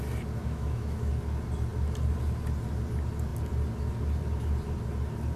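Steady low background hum, with a few faint light ticks from hands working vinyl on a motorcycle helmet.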